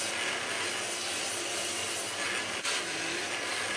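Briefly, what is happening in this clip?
Belt grinder running with a knife's handle scales pressed against the moving belt, a steady grinding as the handle material is ground down flush with the pins.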